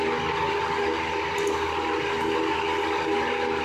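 Steady background hum made of several even, unchanging tones, over a constant hiss.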